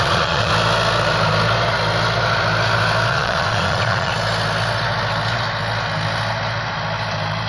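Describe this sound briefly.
Kubota L5018 tractor's diesel engine running steadily under load while pulling a rotary tiller through dry soil.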